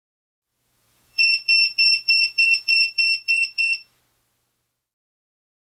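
Yonhan 12/24V smart battery charger's built-in beeper sounding an error alarm: a quick run of about nine short, high-pitched beeps, about three a second, stopping after some two and a half seconds. The alarm goes with its E1 error, the warning for battery clips connected in reverse polarity.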